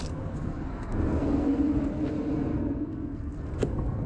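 Steady rumble of road traffic on the bridge overhead, with one vehicle passing louder and humming for about two seconds. A single sharp knock comes near the end.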